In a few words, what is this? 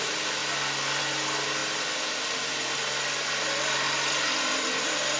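power drill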